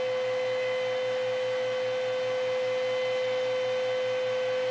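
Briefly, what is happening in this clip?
Steady electrical hum: one strong held tone with fainter overtones above it and a faint, rapidly pulsing lower hum, unchanging. It comes from household appliances running on an overloaded circuit shortly before the breaker trips.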